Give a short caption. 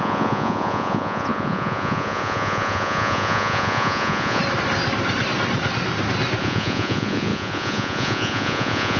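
Long freight train of covered steel-coil wagons behind an electric locomotive rolling past.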